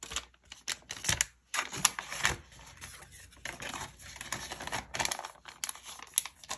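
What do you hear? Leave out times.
Paper sticker sheets and cards being handled and shuffled into a clear plastic pouch.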